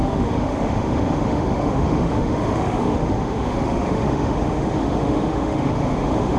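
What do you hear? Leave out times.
Engine and wind noise of a vehicle riding fast on a dirt road, loud and steady.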